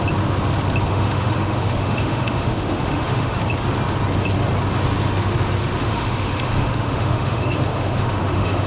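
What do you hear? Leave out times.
Steady road and engine noise heard from inside a car cruising on the expressway, with a low, even hum. Faint, very short high beeps come at irregular intervals.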